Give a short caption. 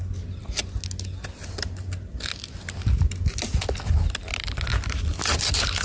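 A toddy tapper's hooked knife cutting and shaving the fibrous crown of a palmyra palm: repeated, irregular scraping and tearing strokes.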